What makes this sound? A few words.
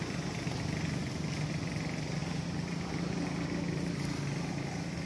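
engine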